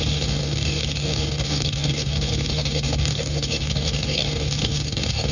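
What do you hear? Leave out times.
Whipple-supercharged Hellcat 6.2-litre Hemi V8 idling steadily on stock exhaust.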